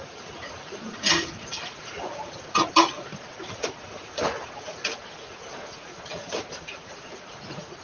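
Light, irregular clicks and rustles in a wire-mesh hamster cage with wood-shaving bedding, about ten scattered through the seconds, the loudest pair a little before the middle.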